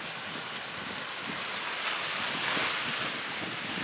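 Wind buffeting the microphone over the wash of choppy waves, an even rushing hiss with gusty low flutter that swells about halfway through.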